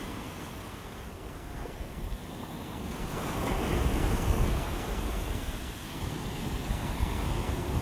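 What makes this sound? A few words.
ocean surf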